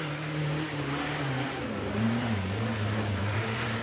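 Off-road 4x4's engine revving under load, its pitch holding, dipping and rising again as the driver works the throttle.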